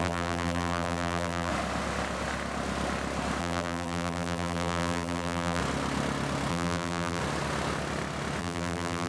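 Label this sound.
aircraft engine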